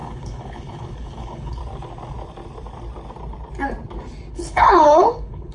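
Water sloshing and lapping as a toy submarine is pushed around by hand in a shallow tub of water, then a brief, loud vocal sound about four and a half seconds in.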